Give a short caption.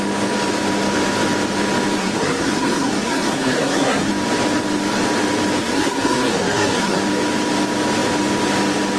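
Steady industrial drone of a steel mill's ladle furnace in operation: an even rushing noise with constant humming tones running through it.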